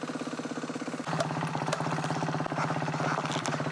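Yamaha WR450F's four-stroke single-cylinder engine running at low speed as the dirt bike rides a rough forest single track. Its note gets louder about a second in.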